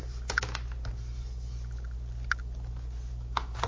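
Scattered plastic clicks and taps from the battery being unlatched and taken out of the underside of an Acer Chromebook C7 laptop, the loudest click near the end, over a steady low hum.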